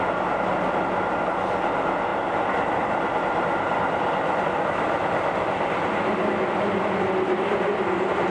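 Keihan 5000 series electric train running, heard from inside the car: a steady rumble of wheels on rail. A hum grows louder about six seconds in.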